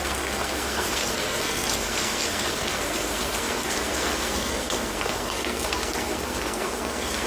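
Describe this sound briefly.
Onions frying in olive oil in a pan, a steady sizzle thick with fine crackles as the splash of white wine cooks off.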